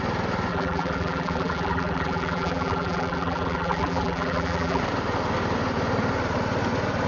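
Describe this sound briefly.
Homemade remote-control lawn mower with a small petrol engine, running steadily as the mower drives through tall grass.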